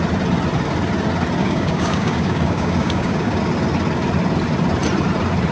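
Steady low background hum, with a few faint light clicks of small metal clock-movement parts being handled and fitted together.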